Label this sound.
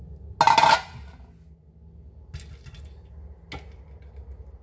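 kitchenware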